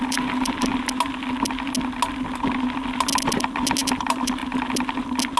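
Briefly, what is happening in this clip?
Bicycle rolling over a loose gravel track, picked up by a camera mounted on the bike: a steady hum with frequent clicks and rattles from the bumps and stones.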